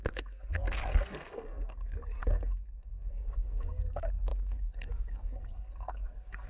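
Sea water sloshing and gurgling over a half-submerged camera microphone as waves wash through rocky shallows, with a heavy low rumble and repeated splashes.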